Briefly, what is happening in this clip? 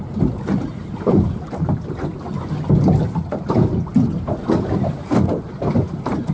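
Choppy water slapping irregularly against a small boat's hull, with wind buffeting the microphone.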